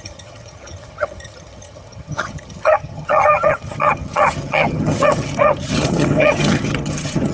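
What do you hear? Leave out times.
Beagle pups baying on a rabbit's scent line.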